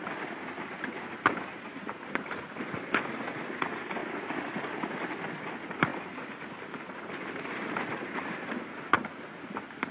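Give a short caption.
Scattered gunshots in a western gunfight, more than a dozen sharp cracks at uneven intervals over a steady hissing background.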